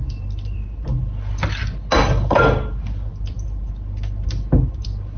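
A metal spoon clinks twice against a glass dish while scooping empanadilla filling, two sharp clicks half a second apart with a brief ring, followed by a fainter tap near the end.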